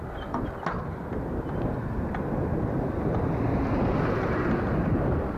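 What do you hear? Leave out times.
Wind buffeting the microphone of a bicycle ridden along an asphalt road, with steady rumbling road noise and a few light clicks.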